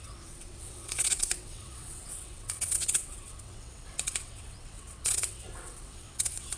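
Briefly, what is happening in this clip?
Fingers stripping moringa leaves from their stems.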